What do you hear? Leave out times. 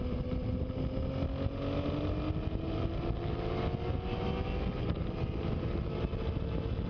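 Sport motorcycle engine at speed on a racetrack, heard through heavy wind rush on an onboard camera's microphone.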